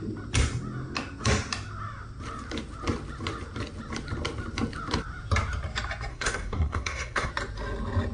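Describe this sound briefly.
Small sheet-metal airgun parts clicking and tapping as they are handled and fitted together on a wooden bench.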